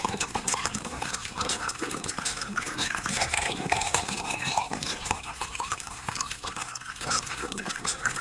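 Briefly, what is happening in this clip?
Water running steadily from a thin plastic tube and splashing onto sand-covered plastic toy vehicles.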